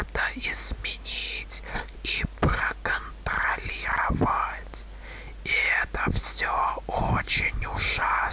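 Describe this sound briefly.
A voice whispering continuously in short phrases, with many sharp, hissing consonants.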